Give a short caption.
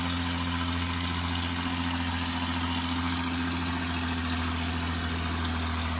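Hy-Dynamic Dynahoe backhoe-loader's engine running steadily as the machine drives.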